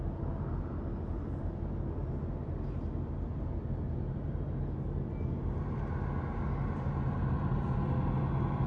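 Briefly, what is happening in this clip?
HO scale model trains running on a layout: a steady mechanical hum with a few held tones.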